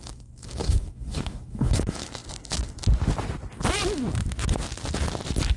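Heavy hoodie fabric rustling and scuffing close to the microphone, with soft handling knocks at irregular intervals.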